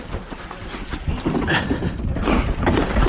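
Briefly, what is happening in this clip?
Mountain bike riding down rough grass and a dirt trail: a steady rumble of wind buffeting the microphone over the noise of tyres on the ground.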